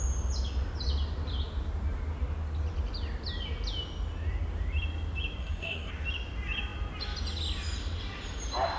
Brussels, Parc Duden, a dead bird near the water.
En promenade au Parc Duden à Bruxelles, jai vu un trou deau et une charogne pourrissante, un oiseau vraisemblablement.
Forest, Belgium, June 2008